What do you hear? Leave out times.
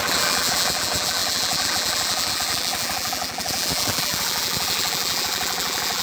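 Stationary diesel engine running steadily, driving a homemade circular sawmill blade.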